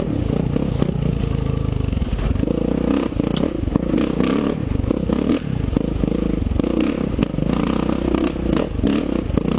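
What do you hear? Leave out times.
Kawasaki KX450F dirt bike's single-cylinder four-stroke engine running under throttle, its pitch rising and falling as it rides a rocky trail. Frequent sharp knocks and clatter come from the bike bouncing over rocks.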